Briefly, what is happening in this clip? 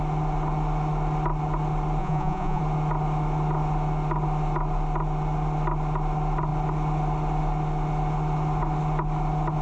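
Fishing boat's engine running steadily at speed, with water rushing along the hull.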